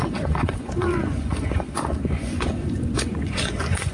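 Footsteps on wood-chip mulch: quiet, scattered light crunches and clicks, with a faint voice briefly in the background about a second in.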